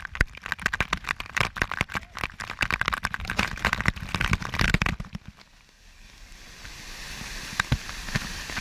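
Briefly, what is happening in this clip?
Waterfall water pouring and splashing straight onto a handheld action camera, a dense crackling rush of drops striking the housing.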